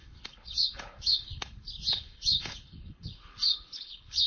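Small birds chirping: short, repeated chirps, about three a second, with a few sharp ticks among them.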